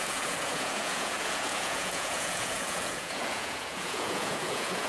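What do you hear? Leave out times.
Ocean surf breaking on a rocky shore.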